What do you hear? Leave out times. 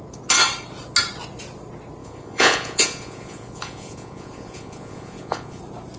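Metal spoon knocking against a stainless steel pan while scooping chicken filling.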